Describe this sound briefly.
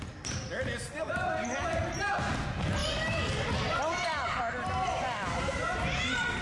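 A basketball bouncing on a hardwood gym floor amid players' and spectators' voices calling out in the hall.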